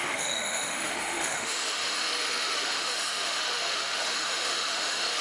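Cotton candy machine running, its spinning head giving a steady whir under street traffic noise; the sound changes character abruptly about one and a half seconds in.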